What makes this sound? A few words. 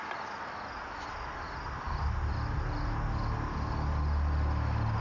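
mallet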